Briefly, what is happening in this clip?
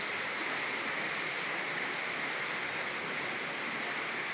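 Steady rushing of water flowing through the watermill, an even, unbroken noise.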